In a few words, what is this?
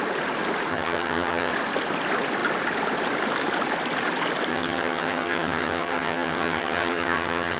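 stream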